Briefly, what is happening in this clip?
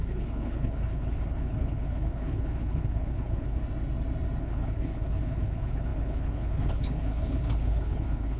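Hyundai Terracan's engine idling steadily in neutral, heard from inside the cabin.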